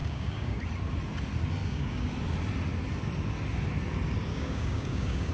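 Steady street rumble of traffic on a beach-front road, with wind buffeting the microphone as a choppy low rumble underneath.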